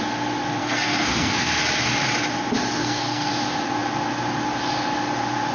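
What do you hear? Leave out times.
Bubble-wrap bag-converting machine running with a steady hum.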